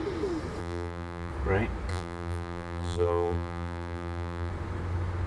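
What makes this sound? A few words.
voice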